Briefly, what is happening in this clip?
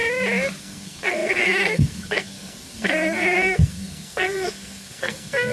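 Domestic cat making odd chirping, warbling calls.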